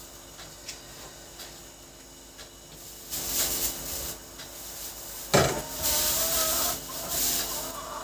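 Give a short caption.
Plastic bag crinkling as it is opened and filled with cottage cheese, with a spoon scraping in a plastic bucket, in several short bursts separated by quiet.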